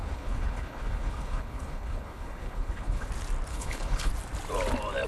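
Pond water sloshing and splashing as a mesh fish trap holding a large trout is worked in the shallows, with a steady low wind rumble on the microphone and a few sharp splashy strokes late on.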